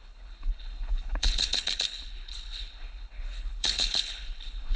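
Rapid airsoft pistol shots from an HPA-fed Tokyo Marui Hi-Capa, fired in two quick strings: about six sharp cracks around one and a half seconds in, then four more near four seconds. Fainter scattered pops from other airsoft guns and BB hits sound in between.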